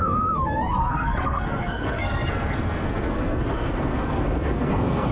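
Wooden roller coaster train running along its track, heard from the front seat: a steady, loud rumble of wheels on the rails, mixed with rushing wind on the microphone.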